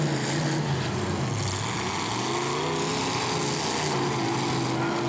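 Demolition derby car engines revving in the arena, their pitch falling away and climbing again about one and a half seconds in, then holding.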